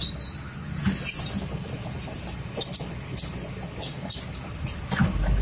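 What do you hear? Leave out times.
Kobelco crawler excavator travelling, its steel tracks squeaking and chirping in short clusters over the low, steady running of the engine. A few clunks come through.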